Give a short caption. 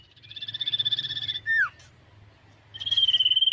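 Common ioras calling.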